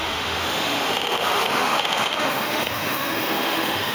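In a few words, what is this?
RF analyzer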